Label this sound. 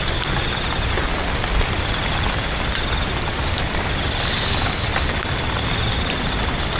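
rain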